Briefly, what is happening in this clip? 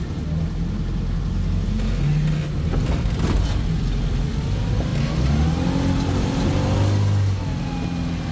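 Off-road 4x4 engine revving under load during a recovery, a stuck vehicle being towed free by another, its pitch rising and falling several times.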